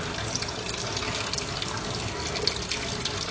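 Water running steadily in a fish-breeding tank, trickling and splashing with scattered drips. Just before the end, a hand dips into the water with a small splash.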